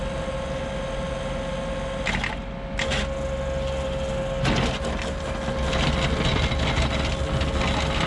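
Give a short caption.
ASV RT40 compact track loader running with a Harley power rake, its roller churning through dry soil and stones under a steady high mechanical tone.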